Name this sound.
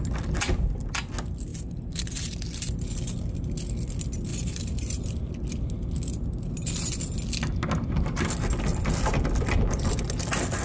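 keys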